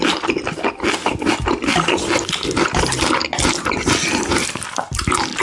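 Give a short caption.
Close-miked eating sounds: chewing and crunching of black-bean-sauce noodles and green onion kimchi, with many quick, irregular wet mouth clicks.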